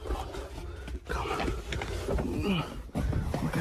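Rustling, bumps and handling noise from a phone held close as a person clambers into a car's cargo area, with a few brief vocal sounds.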